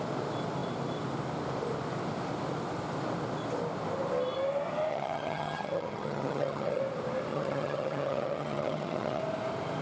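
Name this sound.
electric train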